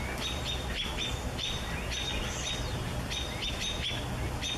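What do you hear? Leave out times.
American robins giving rapid, repeated alarm calls, the sound of robins mobbing a great horned owl near their nestlings.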